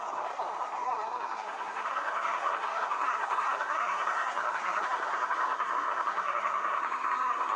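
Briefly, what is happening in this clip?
H0e model locomotive (a 2095) running with a train of freight wagons.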